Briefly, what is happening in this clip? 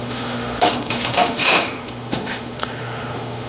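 Stainless steel deep fryer parts and a wire-mesh fry basket clanking and rattling as they are handled and fitted together.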